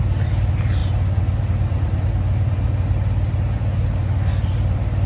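A steady low hum runs without change, with no speech over it.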